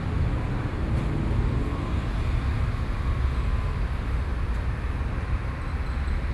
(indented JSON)
{
  "title": "進安宮, 蘇澳鎮南安里 - In the temple",
  "date": "2014-07-28 14:18:00",
  "description": "In the temple, Traffic Sound, Hot weather, Opposite the construction site",
  "latitude": "24.58",
  "longitude": "121.86",
  "altitude": "4",
  "timezone": "Asia/Taipei"
}